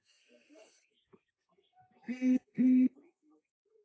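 Background sound leaking through a participant's open microphone on a video call. Faint scattered noise comes first, then two short, loud, steady-pitched sounds about half a second apart.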